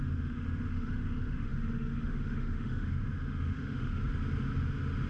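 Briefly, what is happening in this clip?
Ford 302 (5.0 L) V8 running with its electric QTP exhaust cutout open, so the exhaust dumps out ahead of the cat and muffler. It is a loud, steady drone while the truck cruises at an even speed.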